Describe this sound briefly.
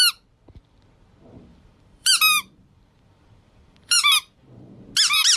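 Squeaky toy squeaking in five short bursts of two to four quick, high squeaks each, with quiet gaps between.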